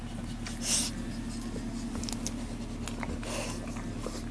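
Soft scratchy rustling and scattered small clicks as a pile of newborn bullmastiff puppies shift against the bedding, with a brief louder rustle about a second in, over a steady low hum.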